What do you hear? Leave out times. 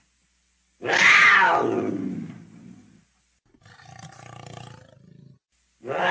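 Leopard calling.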